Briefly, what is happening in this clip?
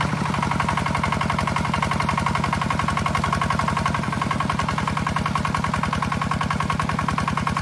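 Kubota two-wheel walking tractor's single-cylinder diesel engine running steadily under load as it ploughs through paddy mud, with a rapid, even knocking beat.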